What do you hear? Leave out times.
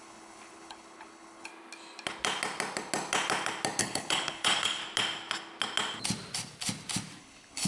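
Metal ladle repeatedly striking down into scrambled egg in a clay pot, chopping it into crumbs.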